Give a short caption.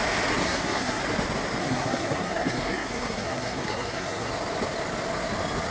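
Passenger coaches of an Indian Railways express train rolling past on the rails and drawing away: a steady rumble with wheel clatter over the track.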